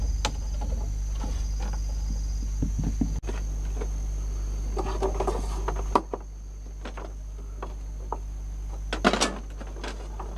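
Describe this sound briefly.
Split bamboo slats clattering and knocking as they are handled and fitted into a bamboo wall frame.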